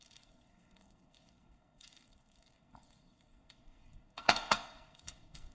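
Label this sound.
popcorn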